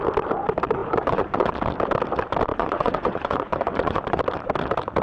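Loud, crackly rumble of wind buffeting and handling noise on a phone's microphone as the phone is moved and tumbled about close to clothing.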